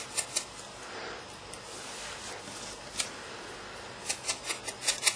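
A foam sponge dabbing ink onto cardstock bird cutouts: quick light pats, about six a second, in a run at the start and again near the end, with a softer rubbing in between.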